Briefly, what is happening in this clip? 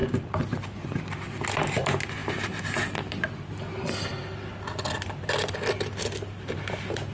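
Scissors cutting through the thin clear plastic housing of a Brother inkjet printer's waste-ink absorber. The sound is irregular sharp snaps and crunches in clusters, over a steady low hum.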